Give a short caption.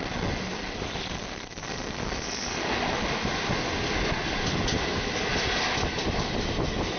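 Container freight wagons rolling past close by: a steady loud rumble of steel wheels on rail.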